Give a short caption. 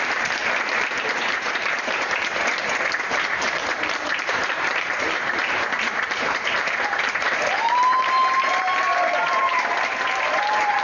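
Audience applauding, a dense steady clapping.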